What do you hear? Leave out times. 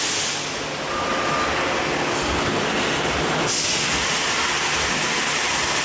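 Factory floor machinery.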